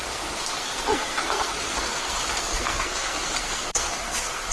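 Steady flowing river water, with a few faint short chirps over it. The sound drops out for an instant about four seconds in.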